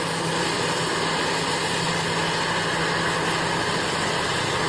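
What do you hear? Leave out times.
Heavy diesel engines of a Cat 6015B mining excavator and a Cat 785 haul truck running steadily.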